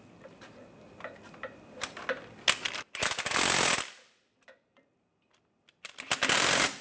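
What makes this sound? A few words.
ratchet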